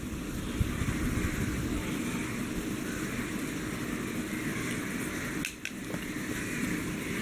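Steady low background rumble, with a single sharp click about five and a half seconds in.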